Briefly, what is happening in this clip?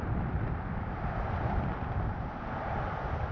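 Steady wind rushing over the microphone of a camera mounted on the outside of a moving vehicle, over continuous low road and engine noise from the drive.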